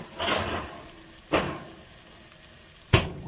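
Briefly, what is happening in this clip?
Floured beef chunks and onions sizzling as they brown in an enamelled cast-iron casserole.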